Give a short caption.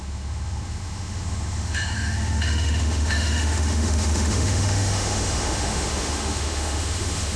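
CN freight train's diesel locomotive approaching with a low rumble that builds steadily.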